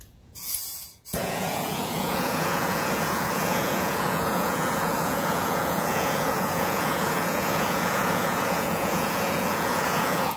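Handheld gas torch lit about a second in, then a steady flame hiss for about nine seconds as it is passed over wet acrylic pour paint, cutting off suddenly near the end.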